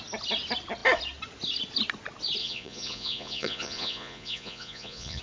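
Rooster screaming in agitation: a rapid run of short, high, harsh squawks.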